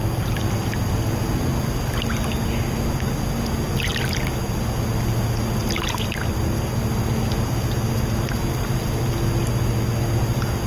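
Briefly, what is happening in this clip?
Lake water lapping at the shore.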